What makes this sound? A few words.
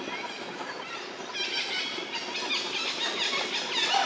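animal calls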